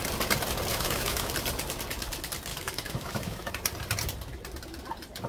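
Flock of racing pigeons taking off from a loft's landing board: a dense clatter of wingbeats that thins out over a few seconds as the birds get away.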